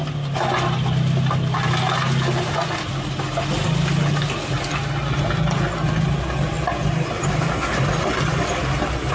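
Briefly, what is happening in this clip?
Diesel engine of a 5-ton dump truck running steadily as the bed tips and soil and rocks slide out.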